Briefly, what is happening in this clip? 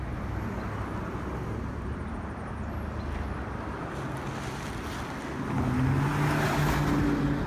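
A car driving past on the street.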